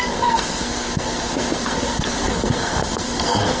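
A house cat gives a short meow right at the start, followed by scattered faint clicks and taps.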